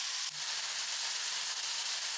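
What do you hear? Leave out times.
Raw chicken pieces sizzling in hot oil with sliced onions in a pot, stirred with a spatula that knocks and scrapes against the pot.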